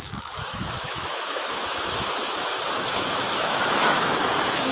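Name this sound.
waves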